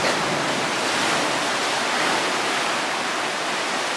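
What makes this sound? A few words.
ocean surf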